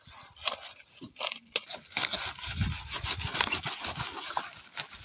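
Mint stems snapping and leaves rustling as sprigs are picked by hand, a run of irregular small crackles with a few soft low thuds.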